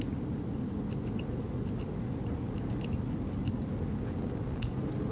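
Small scattered clicks and scratches of scissor tips pressing electrical tape down around the jog-wheel encoder's shaft and bearing, with a sharper click near the end, over a steady low hum.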